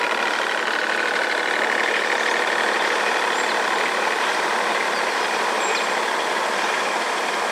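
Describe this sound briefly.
Small electric motors of radio-controlled model boats running steadily: a faint whine over an even hiss.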